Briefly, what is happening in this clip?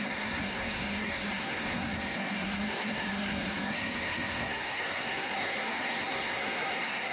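Small workshop machine tool running steadily while machining a metal part, a constant motor hum and whine.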